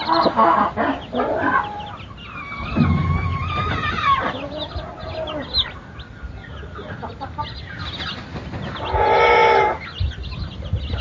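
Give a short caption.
Chicks peeping constantly around a mother hen that clucks softly to them.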